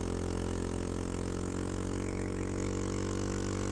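Honda Ruckus scooter engine with a straight-pipe exhaust, running steadily under way at a near-constant pitch.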